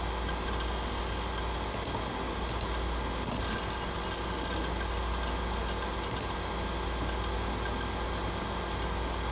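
A few faint computer clicks from mouse and keyboard use, the loudest about three and a half seconds in, over a steady low hum and hiss.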